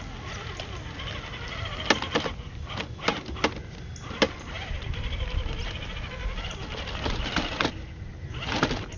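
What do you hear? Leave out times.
Traxxas TRX-4 RC crawler on Traxx tracks crawling over rocks: a faint steady electric whine with scattered sharp clicks and knocks as the tracks and chassis bump against the stones.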